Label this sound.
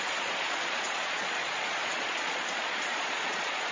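rain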